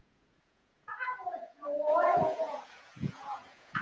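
A domestic cat meowing twice: a short call about a second in, then a longer one.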